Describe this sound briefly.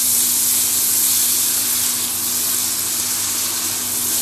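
Ginger-garlic paste and whole spices frying in hot oil in a wok, a steady sizzle as the raw paste is fried off.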